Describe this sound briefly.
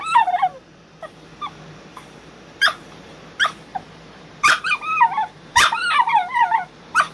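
French bulldog barking and yipping in a string of sharp outbursts, about a dozen, several drawn out into wavering whines and howls.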